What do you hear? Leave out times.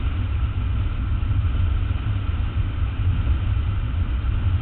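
Steady low rumble of street ambience with wind buffeting the microphone; no single event stands out.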